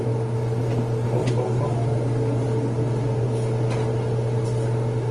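Steady low hum of a running kitchen appliance motor, with a few faint clicks.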